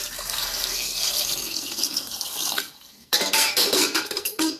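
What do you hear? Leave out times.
Potatoes thudding into a steel pressure cooker.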